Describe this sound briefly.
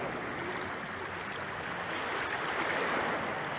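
Small sea waves washing over rocks and sand at the shoreline, the wash swelling and easing.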